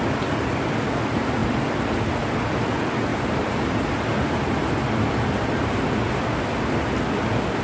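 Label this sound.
rain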